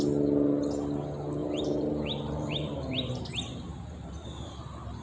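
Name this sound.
bird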